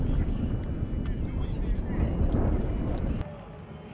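Wind rumbling on the microphone over an open practice field, with faint voices of players and coaches underneath. The rumble cuts off suddenly about three and a half seconds in, leaving only faint background voices.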